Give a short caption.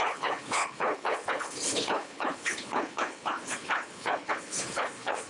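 Chalk writing on a blackboard.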